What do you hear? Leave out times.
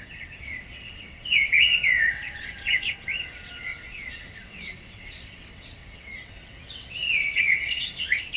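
Birds singing.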